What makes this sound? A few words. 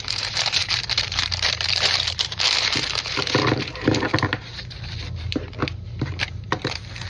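paper bag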